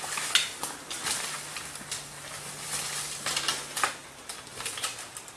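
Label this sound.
rustling leaves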